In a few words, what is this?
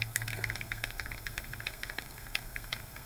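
pump bottle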